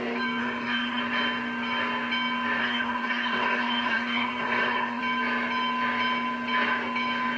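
Steam locomotive approaching along the track: a steady ringing of several held tones, with irregular puffs of steam and hiss.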